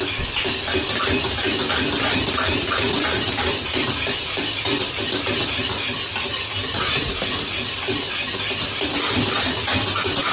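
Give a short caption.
Wire balloon whisk beating thickening pastry cream in a stainless steel saucepan, its wires rapidly clicking and scraping against the bottom and sides of the pan.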